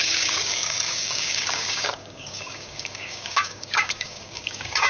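Water poured into a steel bowl of rice to wash it, running steadily and stopping about two seconds in, followed by a few short, sharp splashes and knocks as the rice is worked in the water.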